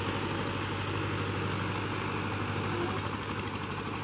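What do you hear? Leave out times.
A diesel tractor and a homemade four-wheel-drive engine trolley running together under load as they churn through deep paddy-field mud: a steady engine chug with a rapid, even knock.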